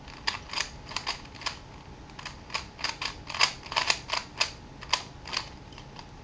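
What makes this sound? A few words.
twisty puzzle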